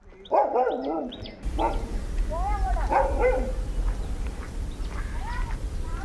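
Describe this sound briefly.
A dog barking and yipping in short bursts, about half a dozen times.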